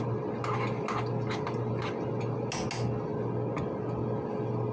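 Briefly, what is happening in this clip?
Kitchen utensil scraping and clinking irregularly against cookware while food is mixed, over the steady hum of a kitchen exhaust fan.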